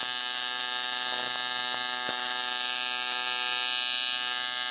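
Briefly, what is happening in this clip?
AC TIG welding arc buzzing as 6061 aluminum bungs are fused into a cast aluminum intercooler with 5554 filler rod.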